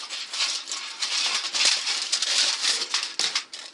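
Aluminum foil crinkling loudly and continuously as a sheet of it is handled and crumpled.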